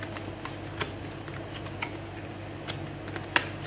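Oracle cards being laid down one by one onto a table, making faint, sharp taps and clicks about once a second, the loudest about three and a half seconds in. A steady low hum runs underneath.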